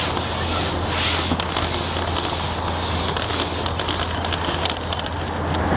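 Steady outdoor ambience: an even hiss over a constant low rumble, with a few faint scattered ticks.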